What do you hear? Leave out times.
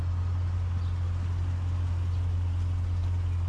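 A vehicle engine idling: a steady, unchanging low hum.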